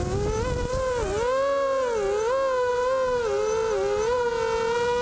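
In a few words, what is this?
drone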